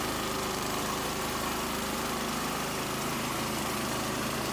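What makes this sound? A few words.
ride-on mower engine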